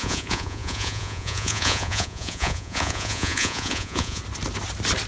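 Wet, dye-soaked deli paper crinkling and rustling faintly as gloved hands lift and handle it, with a few sharper crackles.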